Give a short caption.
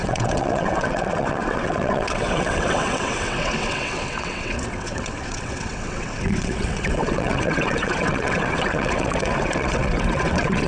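Muffled underwater sound of a scuba diver breathing through a regulator.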